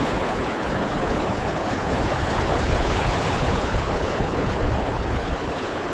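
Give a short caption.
Steady rush of whitewater from a fast river rapid churning around an inflatable raft, with wind buffeting the camera microphone.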